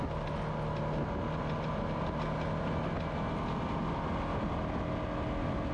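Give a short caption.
Honda FourTrax Foreman ATV's single-cylinder four-stroke engine running at a steady cruising speed, with tyre and trail noise.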